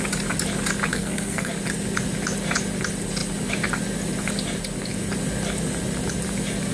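Ginger kitten suckling at a small nursing bottle: faint, irregular wet clicks and smacks from its mouth on the teat, over a steady low hum.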